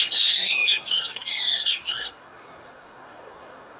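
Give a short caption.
Great kiskadee calling.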